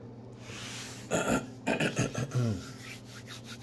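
A man's short wordless vocal sound, falling in pitch, about one and a half seconds in. Then bare hands rubbing briskly together in a fast run of short strokes, warming hands chilled from handling freezer-cold drinks.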